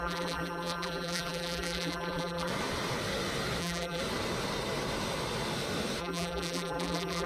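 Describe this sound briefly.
Sandblasting nozzle blasting continuously: a loud, steady jet of compressed air and abrasive hissing against brick as it strips paint off.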